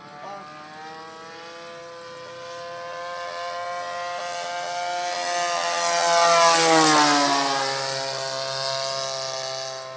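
Radio-controlled Corsair model plane's 35cc DLE two-stroke petrol engine and propeller droning in flight. The note grows louder as the plane comes in low, peaks about six and a half seconds in, drops in pitch as it passes, and then fades.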